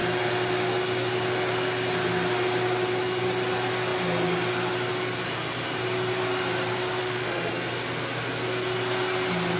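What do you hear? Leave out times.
Sanitaire SC5815A commercial upright vacuum cleaner running steadily with a constant motor hum and whine, pushed back and forth over carpet; the level swells and eases slightly with the strokes.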